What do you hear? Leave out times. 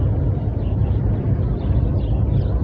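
Outdoor ambience: a steady low rumble with faint, short high chirps scattered through it.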